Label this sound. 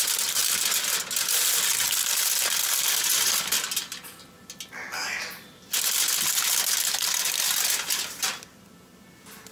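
aluminum foil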